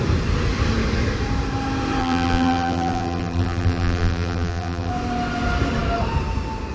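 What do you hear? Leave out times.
Red-and-yellow electric multiple unit passing close by: wheels rumbling on the rails under the whine of its electric drive.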